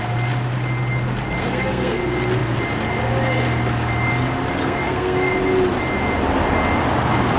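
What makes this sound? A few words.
reversing alarm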